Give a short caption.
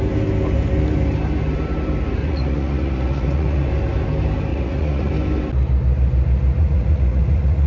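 John Deere tractor's diesel engine running, heard from inside the cab.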